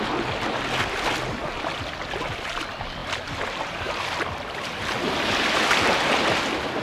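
Baltic Sea surf washing onto the beach, the wash swelling to its loudest about six seconds in, with wind rumbling on the microphone.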